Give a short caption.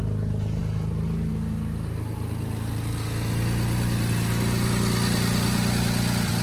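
BMW N54 twin-turbo inline-six idling just after start-up.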